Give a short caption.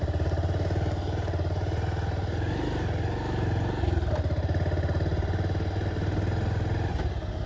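Motorcycle engine running steadily while under way.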